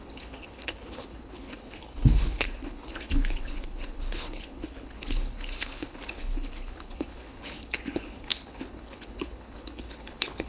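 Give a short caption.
Close-miked eating: wet chewing and crunching of kimchi, Spam and instant noodles, with many small mouth clicks.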